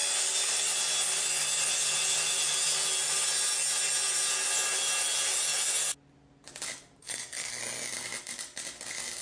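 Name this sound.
angle grinder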